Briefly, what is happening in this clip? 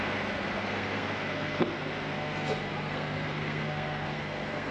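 Steady construction-site machinery drone with a constant low hum, broken by a few sharp knocks.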